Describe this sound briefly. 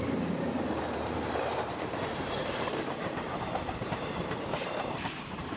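KTM Class 24 diesel-electric locomotive hauling a train and running past: a steady low engine drone grows louder as it approaches.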